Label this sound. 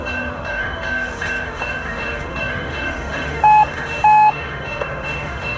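crossing bell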